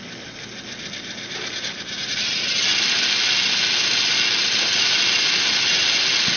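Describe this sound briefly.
Tomy Trackmaster Gordon toy train's battery-powered gear motor whirring as it runs along plastic track.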